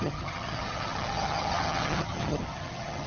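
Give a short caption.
The 2003 Dodge Ram 2500's 5.9-litre straight-six turbo diesel running steadily.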